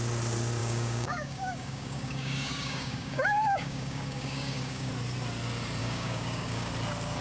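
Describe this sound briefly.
Kawasaki Teryx side-by-side UTV's engine running steadily while towing a rope-tied bundle of cut cedar trees.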